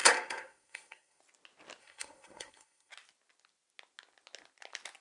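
A thin plastic food bag crinkling and rustling in the hands as soft thawed raw mince is squeezed out of it, in irregular short crackles. There is a brief louder noise right at the start and a short lull near the 4-second mark.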